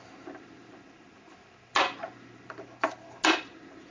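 Magic cups being set down on a table: three sharp knocks, the first about two seconds in and the last two close together, the middle one weaker.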